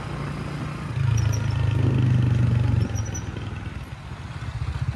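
Motorcycle engine running under its riders. It gets louder about half a second in as the throttle opens, eases off about two and a half seconds in, then builds again near the end.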